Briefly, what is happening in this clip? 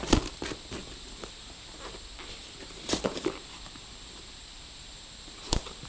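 Clear plastic bag crinkling and rustling as it is handled, in irregular bursts with sharp knocks and pauses between.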